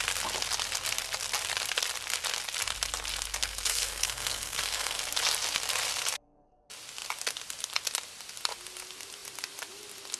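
Fresh flat rice noodles frying in smoking-hot oil in a wok: a dense, steady sizzle full of sharp crackling pops as the noodles sear and char. It cuts out briefly a little past halfway and then carries on quieter.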